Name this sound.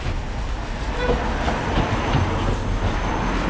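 vehicle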